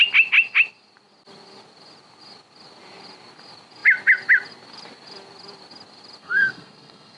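Yellow-breasted chat singing in separate, varied phrases: a quick run of about seven descending whistled notes at the start, three quick notes about four seconds later, and a single rising whistle near the end. A faint steady high-pitched insect trill runs underneath.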